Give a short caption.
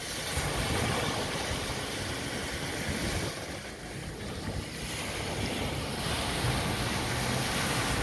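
Small sea waves breaking and washing up a sandy beach.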